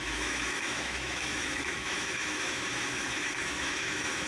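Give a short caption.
A dense, steady rustling hiss that starts abruptly and swells a little from moment to moment.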